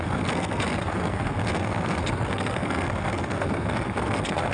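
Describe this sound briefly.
Unlimited hydroplane's turbine engine running at race speed, heard from on board, mixed with heavy wind on the microphone and rushing water spray. A steady, loud wash of noise with a few short buffets.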